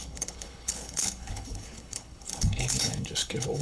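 Handling of a wall switch and electrical tape: scattered light clicks and small metallic rattles, with sharper clicks about a second in and near three seconds.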